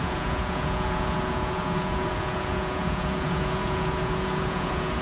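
Steady rain and traffic on wet roads, an even wash of noise with a low rumble. A constant hum holding a few steady tones runs under it.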